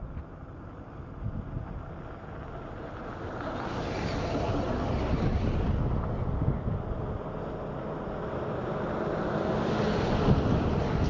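Vintage Toyota Land Cruiser FJ40-series four-wheel drives, with inline-six petrol engines, driving past one after another on a gravel track. Engine and tyre noise swells twice as two of them pass close, with wind on the microphone.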